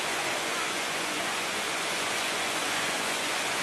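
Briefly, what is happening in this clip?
Steady, loud rushing hiss of water, even throughout with no breaks or changes.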